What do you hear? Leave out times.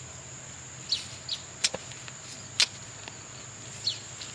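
Steady high-pitched insect drone throughout.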